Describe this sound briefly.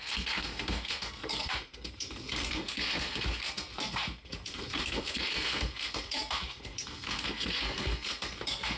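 Continuous metallic clatter and clinking of bullets in a motor-driven 3D-printed bullet feeder while a progressive reloading press is cycled.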